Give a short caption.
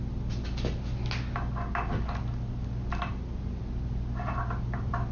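Metal engine parts and hand tools clinking and clicking irregularly as a timing chain and gear set is unpacked and handled, over a steady low hum.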